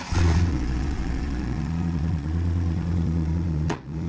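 Ford Ranger pickup engine catching about half a second in, at the end of a starter crank, and settling into a steady idle, running on peanut oil in place of motor oil. A single sharp click comes near the end.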